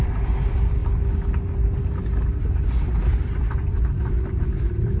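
Car driving along, heard from inside the cabin: a steady low engine and road rumble with a faint steady drone over it.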